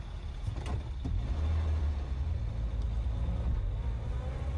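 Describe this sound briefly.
1937 Terraplane pickup's straight-six engine pulling the truck along the road, heard from inside the cab.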